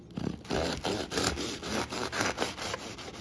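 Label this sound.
bread knife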